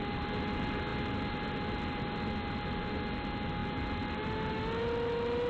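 Whine of a radio-controlled model plane's motor and propeller, heard from a camera on board over heavy wind rush. The pitch holds steady, then rises about four and a half seconds in as the motor speeds up.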